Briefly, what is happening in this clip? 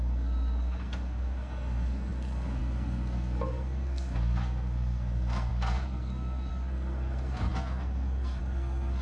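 Bobcat S185 skid-steer loader's diesel engine working under load as it pushes brush and small trees.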